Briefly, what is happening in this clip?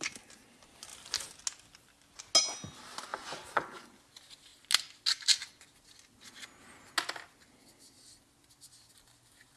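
PTFE thread sealing tape being handled and wrapped onto hydraulic hose-end fittings: a few short, scratchy tearing sounds with quiet gaps between them.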